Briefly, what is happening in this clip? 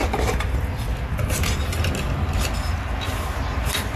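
Argentine black and white tegu crunching a giant African land snail's shell in its jaws: irregular sharp cracks and crunches, a few much louder than the rest, as the shell breaks.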